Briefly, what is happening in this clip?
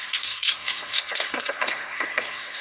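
Hand socket ratchet clicking, with metal-on-metal clinks of the socket and nuts, as exhaust manifold nuts are worked loose. Irregular sharp clicks.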